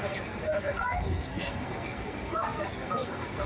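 Mercedes-Benz intercity coach pulling into a parking bay, its diesel engine a low, faint rumble, with scattered distant voices.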